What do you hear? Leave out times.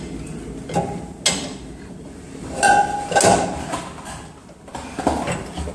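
Plates and a small pot clinking and knocking against each other and the wire rack of a dishwasher, handled by a small child: a scattered series of sharp clinks, a few ringing briefly.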